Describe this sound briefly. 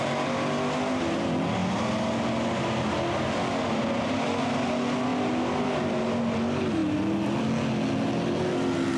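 Lifted mud truck's engine held at high revs as the truck churns through a mud pit, with spinning tyres throwing a steady spray of mud.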